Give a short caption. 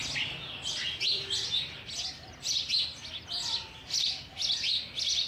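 Sparrows chirping at the nest: a dense, fast run of high chirps, likely nestlings begging while the parent feeds them.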